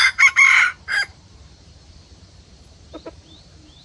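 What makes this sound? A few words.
rooster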